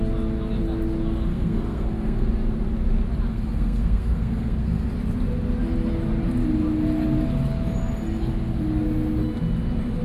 Commemorate the Tiananmen Incident., Sony PCM D50 + Soundman OKM II
台北市 (Taipei City), 中華民國, June 2012